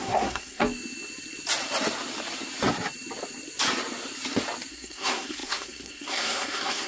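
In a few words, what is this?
clicks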